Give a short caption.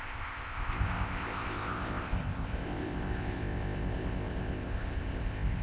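Honda PCX125 scooter's single-cylinder engine heard from inside the rider's helmet.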